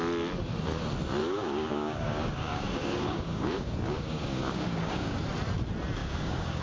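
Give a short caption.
Yamaha dirt bike engine under hard riding, its pitch climbing and dropping again and again as the rider opens and closes the throttle and shifts gears.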